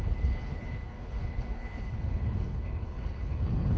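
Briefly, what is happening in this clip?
Low, uneven rumble of wind and machinery.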